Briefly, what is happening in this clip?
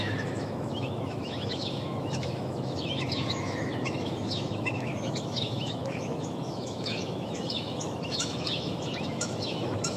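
Many small birds chirping and twittering continuously, overlapping calls over a steady low background noise.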